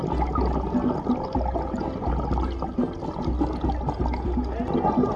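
Underwater bubbling and rumbling from a scuba diver's exhaled regulator bubbles, coming in bursts about a second long, with a faint crackle throughout.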